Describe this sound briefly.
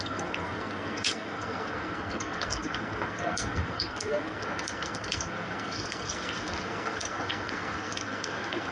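Patties shallow-frying in hot oil in a non-stick pan: a faint steady sizzle with scattered pops and crackles.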